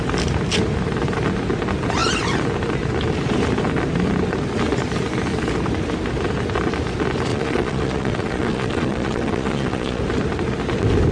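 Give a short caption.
Steady rain falling.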